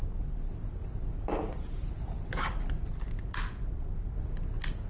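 A few faint, sharp clicks and taps, spaced about a second apart: a lighter being worked to light a long stick.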